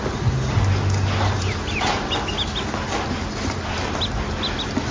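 Newly hatched ducklings peeping in short, high chirps, several in a cluster about two seconds in and more near the end, with light tapping of bills pecking at feed in a metal basin. A low hum comes and goes underneath.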